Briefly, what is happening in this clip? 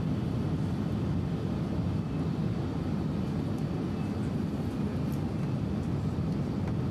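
Airbus A380 cabin noise on approach: a steady low rumble of engines and rushing air heard from inside the passenger cabin.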